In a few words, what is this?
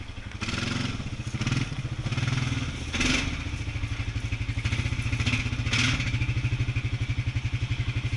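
ATV engine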